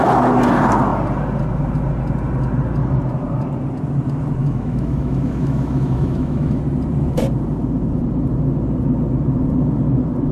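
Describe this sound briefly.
Steady road and engine noise of a car being driven, a low even rumble with a hum.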